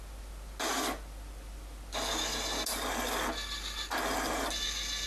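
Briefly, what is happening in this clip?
HP9862A X-Y plotter being switched on.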